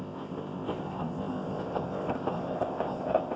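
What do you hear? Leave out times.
Diesel railcar set approaching and running past on the track, swelling to a close pass and fading.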